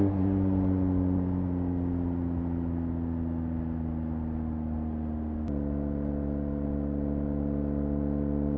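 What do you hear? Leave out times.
BMW R1200GS Adventure's boxer-twin engine through an Akrapovic HP exhaust, heard from the rider's seat. It runs at steady motorway speed.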